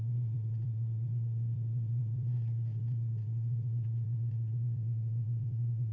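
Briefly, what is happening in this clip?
Turboprop airliner's engines and propellers heard from inside the cabin during the climb after takeoff: a loud, steady drone with a strong low hum that holds one pitch.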